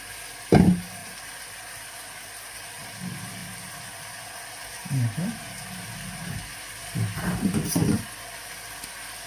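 Kitchen utensils being handled at the stove: a sharp knock about half a second in, then a cluster of clatters around 7 to 8 seconds as a plastic bowl and tongs are brought to the pot. A steady hiss runs underneath, fitting a pan frying.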